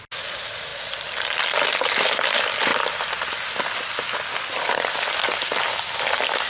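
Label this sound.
frying food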